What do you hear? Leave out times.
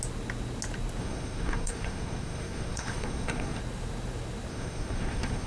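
Irregular clicks of a computer keyboard and mouse, some coming in quick pairs, over a steady low hum.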